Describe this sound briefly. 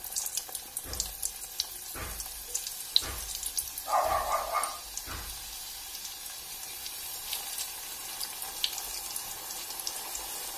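Rose-shaped khvorost dough deep-frying in hot oil in a steel saucepan, a steady sizzle.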